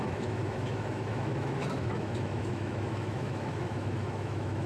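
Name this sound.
truck engine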